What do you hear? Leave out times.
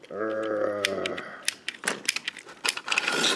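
Plastic parts of a Rescue Bots fire-truck toy clicking and clattering as it is handled and its claw worked.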